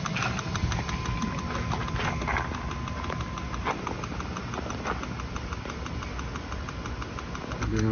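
Rapid, even ticking over a low hum from a Mercury outboard's electric oil pump being cycled from a laptop to prime the engine's oil system, with the engine not running.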